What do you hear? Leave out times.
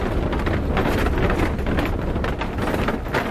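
Small motor-taxi driving across a wooden-plank suspension bridge deck: a steady low engine drone under a continuous rattling rumble of the wheels over the boards.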